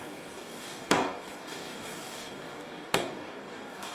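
A mass of bread dough slapped down hard onto a floured work table twice, about two seconds apart, in slap-and-fold kneading. This is the last stage of kneading, which works air into the dough.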